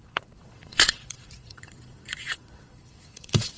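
Hard-hammer stone knapping: a hammerstone striking a river-cobble core with one sharp stone-on-stone crack about half a second in, knocking off a razor-sharp flake. A second, weaker click comes near the end.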